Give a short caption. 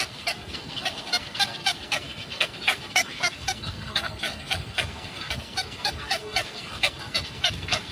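Nestling black-crowned night herons calling.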